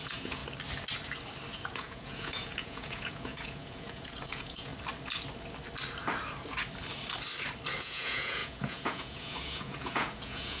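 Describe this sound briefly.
Chopsticks and a spoon clicking and scraping against ceramic bowls and plates during a meal.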